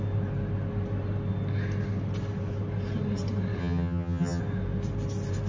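Steady low hum with a few faint clicks and taps from a small glass perfume bottle being handled.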